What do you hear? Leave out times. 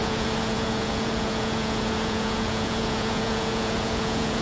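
Parkzone Sport Cub RC plane's electric motor and propeller running at a steady throttle, heard from a camera on board, under heavy wind rush over the microphone.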